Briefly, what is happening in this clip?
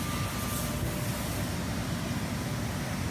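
CNC laser cutting machine running as it cuts knife blanks from sheet steel: a steady low machine drone with hiss.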